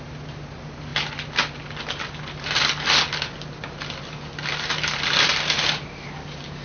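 Wrapping paper rustling in several short bursts as a present is handled, the longest about four and a half to five and a half seconds in.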